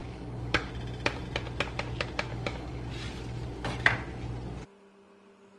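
Kitchen handling sounds as a paper seasoning packet is shaken and tapped over a plate of fish fillets: a run of light clicks and taps over a low hum, with a louder clink about four seconds in. About five seconds in it cuts off abruptly to a faint steady electrical hum.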